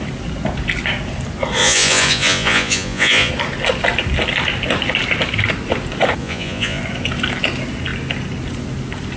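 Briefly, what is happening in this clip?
Close-miked eating of sauce-covered seafood boil: wet bites, chewing and mouth smacks.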